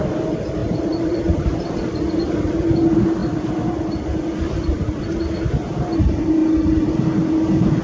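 Airbus A330-300 jet engines running at low thrust while the airliner taxis onto the runway before takeoff: a steady hum over an uneven low rumble.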